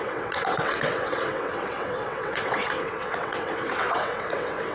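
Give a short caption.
Steel spoon stirring lemon pickle in a plastic tub: soft wet mixing with a few sharp clicks of the spoon against the tub.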